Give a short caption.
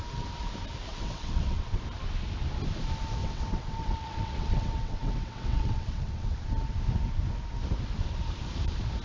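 Wind buffeting the microphone of a camera mounted on an F18 catamaran sailing fast under spinnaker. A thin, steady high whistling tone comes and goes throughout.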